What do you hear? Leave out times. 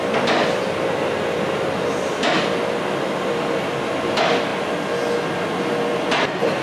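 Two-post vehicle lift raising a pickup.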